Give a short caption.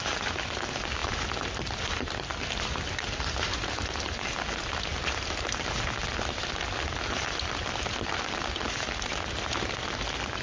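Steady rain falling, with many individual drops ticking sharply on an umbrella overhead.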